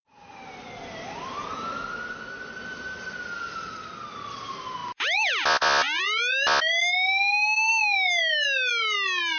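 A US police siren wailing over street noise in one slow rise and fall. Then, after a sudden cut about five seconds in, a louder and harsher Dubai police siren: a quick whoop, a few short blips, then a slow wail rising and falling.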